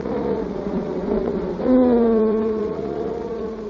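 Honey bees buzzing: a faint hum of wingbeats, with a louder buzz coming in about two seconds in and slowly dropping in pitch.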